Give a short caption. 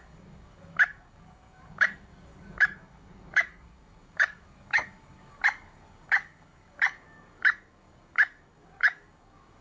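Female green junglefowl calling.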